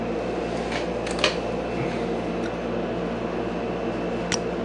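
Steady low motor hum of a room appliance running, with a few light clicks from handling the fishing line and a pair of small scissors.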